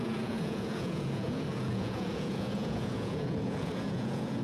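Several sprint car V8 engines running at race speed on a dirt oval, their pitch rising and falling as the cars power through the turns.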